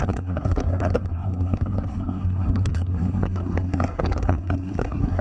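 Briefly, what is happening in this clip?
Mountain bike riding down a rocky dirt trail: a steady low rumble and rattle from the bike and its mounted camera, with many sharp clicks and knocks as the wheels hit rocks, and wind on the microphone.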